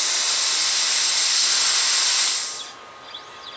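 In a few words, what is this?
plasma cutter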